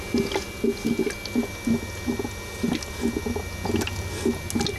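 HHO gas from a baking-soda electrolysis dry cell bubbling out of a tube into an inverted bottle full of water: a quick, irregular run of gurgling blips, several a second, as the gas displaces the water.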